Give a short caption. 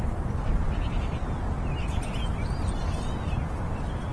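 Outdoor park ambience.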